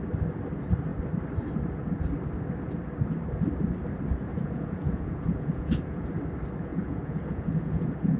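Airliner cabin noise in cruise flight: a steady low rumble with a faint constant hum, and a couple of light ticks.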